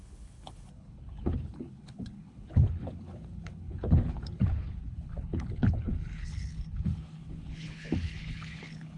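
Small waves slapping irregularly against the hull of a bass boat, over a low steady hum, with a couple of stretches of hiss in the second half.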